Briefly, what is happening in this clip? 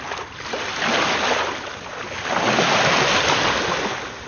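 Small waves lapping onto a sandy beach.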